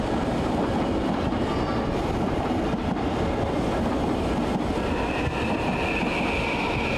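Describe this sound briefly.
Odakyu Line commuter train running close past a level crossing, wheels clattering over the rails.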